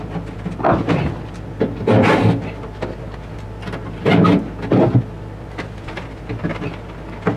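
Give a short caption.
Small clicks, taps and scrapes of a screwdriver and plastic trim being handled while an interior dome light and roof trim cover are worked loose from a classic car's roof.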